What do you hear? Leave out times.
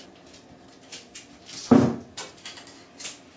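Irregular knocks and clatters, about a dozen, from a cat scrambling about in an empty plastic bathtub and reaching up at the metal grab bar.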